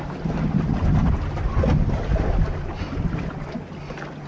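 Wind buffeting the microphone over waves washing onto the beach, with irregular low rumbles and a few swells in the surf noise.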